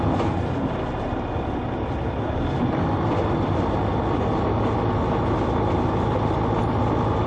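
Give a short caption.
Caterpillar C9 inline-six diesel of a 2004 Neoplan AN459 articulated transit bus, heard on board as the bus drives.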